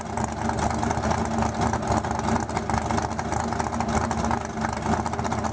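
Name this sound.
race car engine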